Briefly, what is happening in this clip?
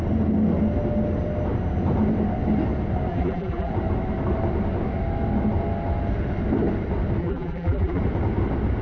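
Interior running noise of a Keikyu 600 series electric train with Toyo GTO-VVVF control: a steady rumble of wheels on rail with occasional clicks over rail joints.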